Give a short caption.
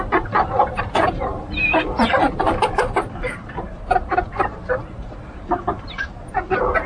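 Rhode Island Red hens clucking over and over as they feed, many short calls overlapping.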